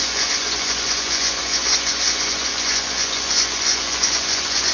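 Aquarium equipment humming steadily, with a faint, irregular crackling patter of moving water and bubbles.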